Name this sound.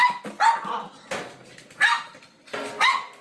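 dog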